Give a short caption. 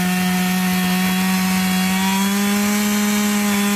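Stihl two-stroke chainsaw running at high revs while cutting wood.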